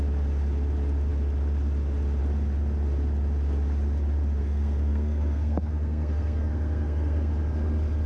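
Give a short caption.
A small metal motorboat's engine running steadily as the boat moves across open water, a constant low drone with no change in speed.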